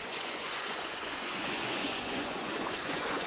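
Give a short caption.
Sea surf washing steadily over shore rocks, an even rush of water.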